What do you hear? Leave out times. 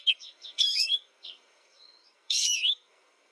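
Goldfinch singing.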